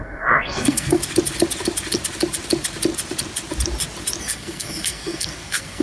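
Radiguet No. 2 model steam engine from about 1900 running slowly, giving faint, even ticks and soft puffs about four times a second, with a couple of faint high squeaks.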